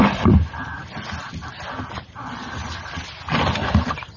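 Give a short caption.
A person scrambling up a steep, grassy, muddy riverbank: rustling vegetation, scuffing and squelching footing.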